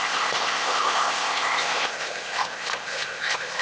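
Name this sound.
pouring liquid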